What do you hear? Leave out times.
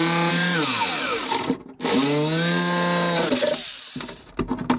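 Bosch corded jigsaw cutting into a wooden sink cabinet in three runs.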